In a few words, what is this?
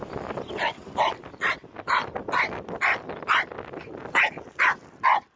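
dog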